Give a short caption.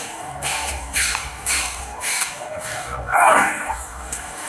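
Close-up chewing and mouth smacking of fried instant noodles.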